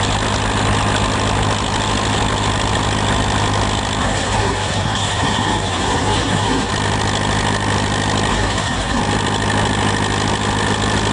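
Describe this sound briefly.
McCormick WD-9 tractor's four-cylinder diesel engine running steadily while pulling a plow through the soil.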